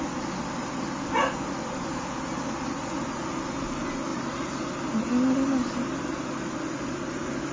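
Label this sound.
animal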